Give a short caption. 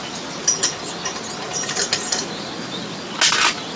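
Scattered light metallic clicks and taps from hand work on the small air-cooled engine of a Koshin engine pump, while its cylinder head is being dismantled.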